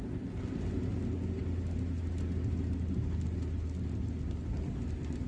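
Steady low engine drone and the hiss of tyres on a wet road, heard from inside the cabin of a moving vehicle driving in rain.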